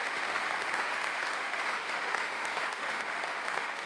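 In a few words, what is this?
applause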